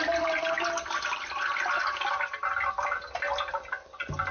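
Thin curd-and-gram-flour kadhi mixture pouring in a stream into a steel pot already full of the same liquid, a steady wet splashing pour that stops about four seconds in.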